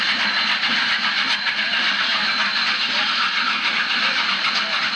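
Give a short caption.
Union Pacific 3985, a 4-6-6-4 Challenger steam locomotive, heard at close range: a loud, steady hiss of steam and running noise without distinct exhaust beats.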